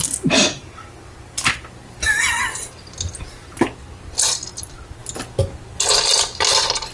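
Kitchen tongs clicking against a saucepan as live crawfish are picked out one at a time and dropped into a wok of boiling seasoned water, with a few sharp clicks and several short splashes.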